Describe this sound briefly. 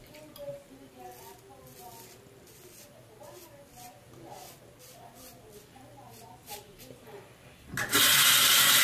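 Double-edge safety razor (Persona Lab Blue blade, seventh use) scraping through lather and stubble on a first pass with the grain.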